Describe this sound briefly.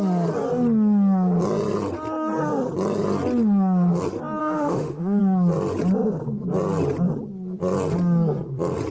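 A lion roaring in a bout: several long, deep roars.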